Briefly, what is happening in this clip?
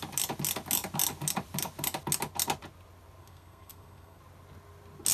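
Hand ratcheting screwdriver clicking rapidly in three long runs with short pauses between them, as screws are driven to fix a switch fitting into a wooden cabinet panel.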